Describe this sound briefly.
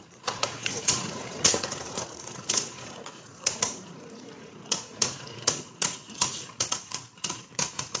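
Beyblade Burst spinning tops clashing in a plastic stadium.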